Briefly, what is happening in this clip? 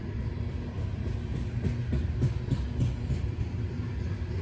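Freight train cars rolling past close by: a steady low rumble of steel wheels on the rails.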